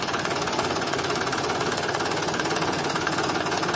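Mahindra 265 DI tractor's three-cylinder diesel engine running steadily, with an even, rapid diesel clatter.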